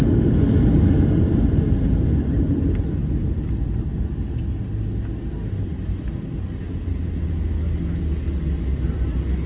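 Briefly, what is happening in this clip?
Boeing 737-700 cabin noise during the landing rollout.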